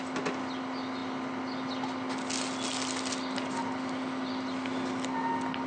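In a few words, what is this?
plastic bag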